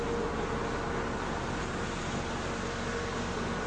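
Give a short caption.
Loud steady street noise with a low continuous hum running under it, like traffic or a motor nearby; it is noisy here.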